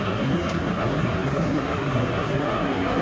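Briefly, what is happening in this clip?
Ezh3 metro car heard from inside the car as it accelerates.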